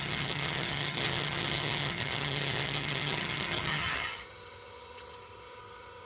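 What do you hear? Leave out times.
Homemade band sawmill running loud and steady as its blade saws through a walnut burl log.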